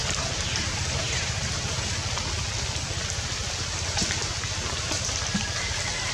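Steady rain falling through tree foliage, with a few separate drops ticking out above the hiss.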